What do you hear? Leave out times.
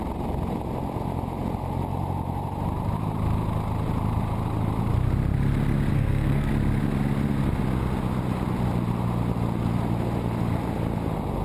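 Biplane's piston engine and propeller running steadily as the aircraft taxis on grass, with rushing air noise over the wing-mounted microphone.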